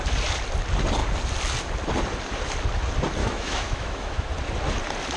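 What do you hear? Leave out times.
River current rushing and slapping against an inflatable raft, with sharp splashes throughout.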